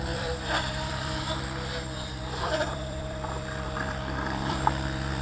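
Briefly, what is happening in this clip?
Align T-Rex 700 radio-controlled helicopter in flight: a steady whirring from its rotor and drivetrain at an even pitch, with a few brief clicks.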